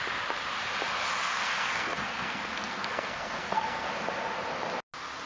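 Road traffic on a city street: the steady noise of passing cars' tyres and engines, swelling as a car goes by about one and a half seconds in. The sound cuts out abruptly for a moment near the end.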